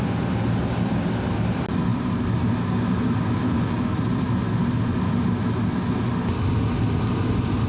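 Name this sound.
shoe-repair machine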